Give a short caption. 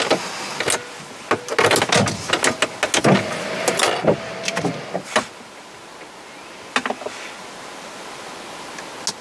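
A run of clicks, taps and rustling handling noise in a car's cabin.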